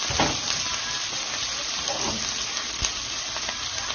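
Chopped onion frying in hot olive oil in a pan: a steady crackling sizzle, with a few brief knocks about half a second, two seconds and three seconds in.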